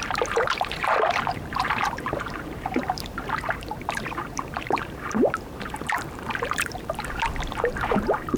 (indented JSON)
{
  "title": "Saint-Martin-de-Boscherville, France - River bank",
  "date": "2016-09-18 13:30:00",
  "description": "On the river embankment, the soft sound of the water flowing.",
  "latitude": "49.44",
  "longitude": "0.94",
  "timezone": "Europe/Paris"
}